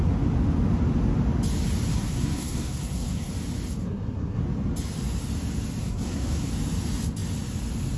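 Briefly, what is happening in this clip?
Gravity-feed paint spray gun hissing in long passes as pearl white paint goes onto car bumper covers. The trigger is let off for short breaks.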